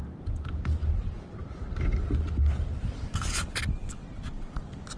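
Crossbow being handled and reloaded, heard through the camera mounted on it: scraping, rubbing, and low knocks, with a quick run of clicks about three and a half seconds in.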